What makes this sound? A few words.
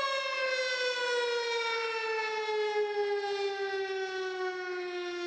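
siren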